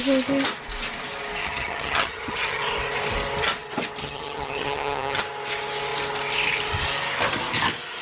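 Battery-powered Hot Wheels track booster whirring steadily, while plastic toy cars clack and rattle along the track in irregular sharp clicks.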